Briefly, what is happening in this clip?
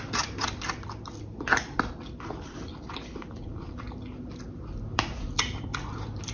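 Close-up chewing and biting of a takeout bowl of lettuce, rice and chicken.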